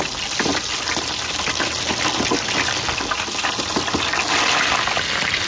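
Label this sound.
frying fish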